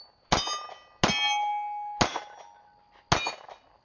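Taurus G3c 9mm pistol fired four times at an even pace, about one shot a second. Each shot is followed by the ringing of a struck steel plate target, one ring lasting nearly a second.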